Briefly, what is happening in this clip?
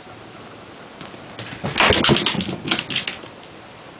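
A small bell on a string cat toy jingling in short, quick clusters as a kitten bats at it.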